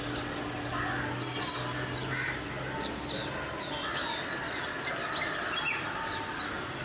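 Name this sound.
birds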